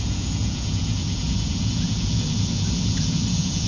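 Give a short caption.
A steady chorus of insects.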